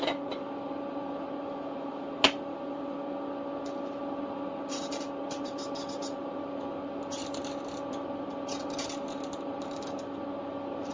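Marker pen scratching across a paper savings-challenge chart in short runs of quick colouring strokes, over a faint steady hum. A single sharp click sounds about two seconds in.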